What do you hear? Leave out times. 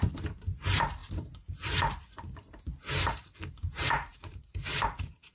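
Kitchen knife slicing Korean radish thin on a wooden cutting board.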